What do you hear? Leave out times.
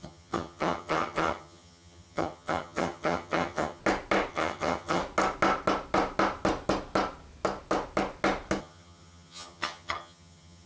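Hammer striking a 1/8-inch metal rod laid along a copper leaf on a grooved wooden 2x4, pressing the centre vein into the annealed copper. A few blows, a brief pause.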